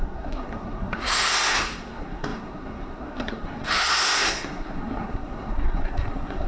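Steam wand of a Petrus PE3320 espresso machine purged in two short hissing blasts of about half a second each, about one and a half seconds in and again about four seconds in. The blasts clear leftover milk out of the wand after frothing.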